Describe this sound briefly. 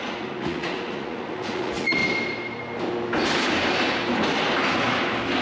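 Electric pallet truck working at a warehouse loading dock: bursts of rumbling and clattering as it moves loads, over a steady machine hum.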